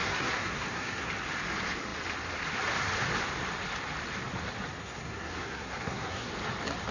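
Asian elephant wading through shallow water, its legs splashing with each stride, the splashing swelling near the start and again about two and a half seconds in.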